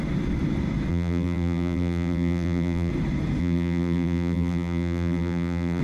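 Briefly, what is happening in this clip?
Boeing 737-800's CFM56-7B turbofan engines running at taxi power, heard inside the cabin: a steady low rumble with a thin steady whine over it.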